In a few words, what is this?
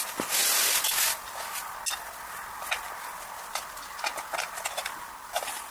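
cutlery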